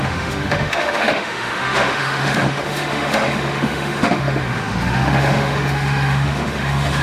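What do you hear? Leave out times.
Heavy diesel earthmoving machine running steadily under load, with scattered knocks and crunches of rock and stone.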